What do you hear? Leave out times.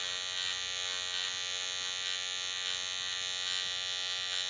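Dr. Pen electric microneedling pen buzzing steadily as its needle cartridge works across the skin of the forehead and brow.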